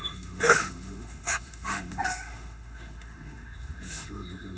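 Pit bull-type dog whining and yipping in short, wavering cries, with a few sharp noisy bursts, the loudest about two-thirds of a second in.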